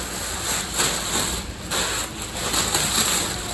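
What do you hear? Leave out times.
Plastic grocery bags rustling and crinkling in irregular bursts as they are handled.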